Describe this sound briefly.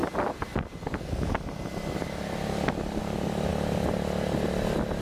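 Motorcycle engine running while riding, with wind buffeting the microphone.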